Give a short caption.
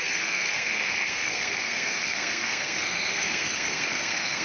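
Heavy rain pouring down in a steady, loud hiss during a rain and hail storm.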